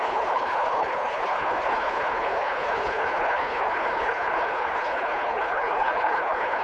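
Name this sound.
passenger train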